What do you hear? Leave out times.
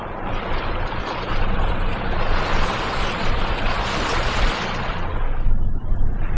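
Sailing yacht under engine with sails up: the engine's steady low hum beneath the rush of water along the hull.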